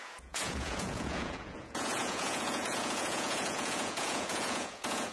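Rifle gunfire in long, dense automatic bursts, with a short burst at the start and brief breaks about one and a half seconds in and near the end.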